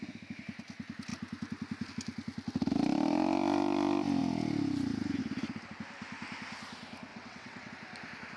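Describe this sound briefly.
Small sport motorcycle's engine growing louder as it approaches.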